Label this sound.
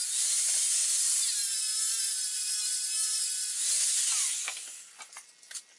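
angle grinder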